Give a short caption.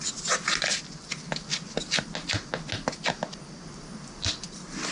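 Hand work spreading epoxy glue with a plastic spatula onto knife-handle liners and a wooden scale: intermittent scraping and scratching, with clicks and light knocks as the pieces are pressed together and set down on the wooden workbench.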